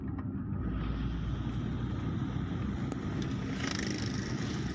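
A vehicle driving along a road: steady low engine and tyre rumble, with a hiss that swells about four seconds in as oncoming motorcycles approach.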